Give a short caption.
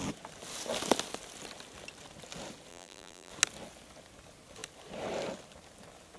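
Black bear foraging with its nose in the leaf litter.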